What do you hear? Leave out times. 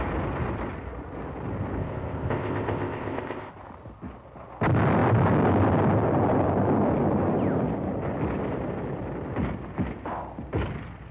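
Battle noise: a dense, continuous din of rifle and machine-gun fire mixed with artillery shell bursts.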